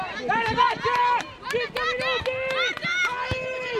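Loud shouting of encouragement in Italian at a soccer match, in long held cries, with a few sharp knocks in between.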